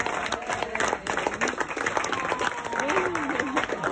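A small group of people applauding, with a few voices calling out over the clapping.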